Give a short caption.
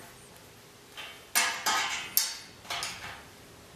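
Steel bolts, nuts and washers clinking and clattering against a steel angle bracket as they are fitted by hand, in irregular clusters of sharp metal clicks with short pauses.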